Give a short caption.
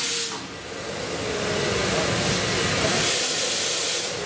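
Steam locomotives hissing off steam in a loud, steady hiss.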